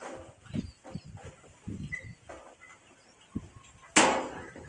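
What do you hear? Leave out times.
Metal knocks and clangs from a corrugated metal roofing sheet being fitted and struck on a bamboo frame. Softer knocks come first.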